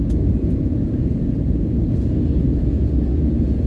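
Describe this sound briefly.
Steady low rumble of jet engines and airflow heard inside the cabin of an Airbus A319-115 climbing out after takeoff, its CFM56 engines at climb power.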